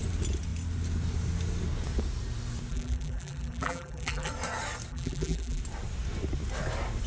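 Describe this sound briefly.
A tower climber's metal gear, such as carabiners and lanyard hooks, clinking and clanking against the steel lattice of a communications tower during the climb, with wind rumbling on the microphone.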